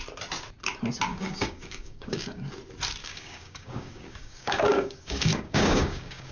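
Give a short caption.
Plastic pill bottle handled close up: quick clicks and small rattles of the childproof cap and pills.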